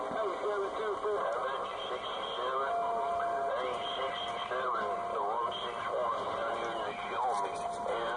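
CB radio receiving long-distance skip on the 11-metre AM band: several distant stations talk over one another in a pileup, their voices garbled, thin and narrow through the radio's speaker, with steady whistles now and then in the mix.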